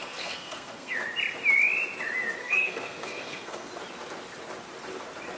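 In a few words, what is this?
songbird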